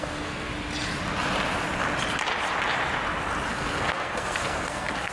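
Ice hockey skates scraping and carving on the ice during play, with a few sharp clacks of sticks and puck, the loudest a little past three and a half seconds in.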